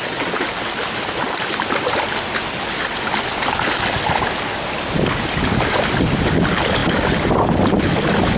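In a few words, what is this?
fish splashing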